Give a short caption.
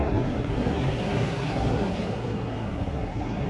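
Heavy sea surf breaking and churning over rocks, a continuous rushing roar of water, mixed with wind buffeting the microphone.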